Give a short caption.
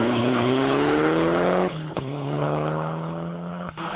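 Rally cars driven flat out on a stage, in a series of short clips: engines rev up and fall back over and over as the drivers shift through the gears, with tyres working on gravel. One of the cars is a Subaru Impreza.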